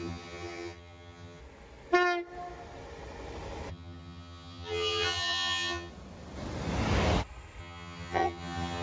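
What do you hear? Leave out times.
British passenger trains passing through a station at speed and sounding their horns, in short clips cut one after another.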